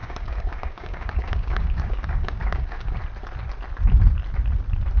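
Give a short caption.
Audience applauding, a dense run of hand claps.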